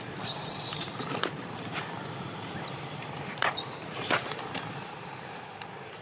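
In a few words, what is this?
monkey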